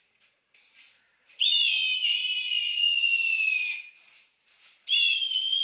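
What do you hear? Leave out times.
A boy imitating an eagle's screech.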